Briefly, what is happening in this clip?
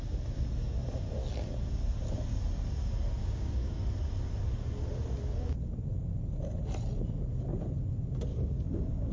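Kawasaki Concours 14's inline-four engine idling steadily after an oil change, run to circulate the fresh oil through the engine.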